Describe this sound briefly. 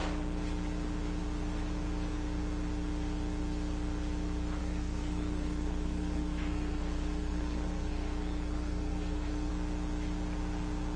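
Steady electrical mains hum with a stack of even overtones, and a few faint brief rustles of book pages being turned.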